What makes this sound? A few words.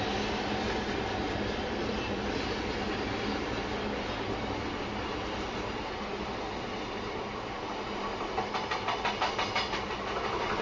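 freight train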